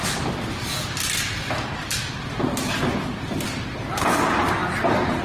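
Irregular thuds from two boxers sparring in a ring, gloved punches landing, with one heavier thud a little past four seconds in.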